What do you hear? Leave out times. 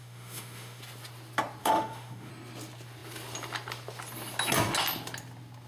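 Hooked seal puller scraping, clicking and knocking against a steel axle seal and the axle housing as it is hooked in and levered, in irregular bursts with short scrapes. The seal is holding fast: it is in very tight, likely rusted in.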